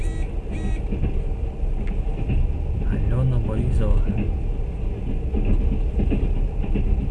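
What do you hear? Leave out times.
Steady low rumble inside a standing passenger train carriage.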